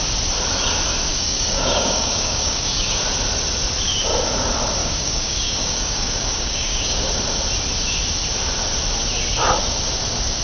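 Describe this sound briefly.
Summer woodland ambience.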